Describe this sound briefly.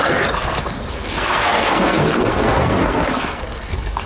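Kayak paddle strokes dipping and splashing in a river, with water rushing past the hull.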